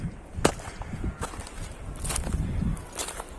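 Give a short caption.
Footsteps on a dry mountain trail: irregular sharp clicks and snaps underfoot.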